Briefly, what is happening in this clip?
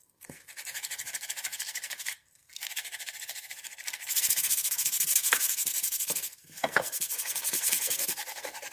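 Hand sanding of weathered wooden lantern parts with sandpaper: long runs of rasping strokes that stop briefly a few times.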